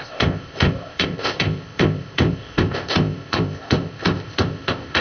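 Hammer striking the wooden beam formwork in a steady run of sharp blows, about three a second, as a worker nails it together.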